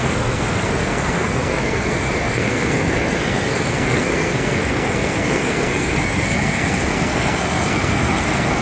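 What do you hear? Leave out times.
River water rushing steadily over boulders in small cascades.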